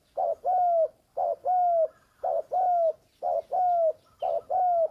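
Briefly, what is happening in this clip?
Spotted dove cooing over and over.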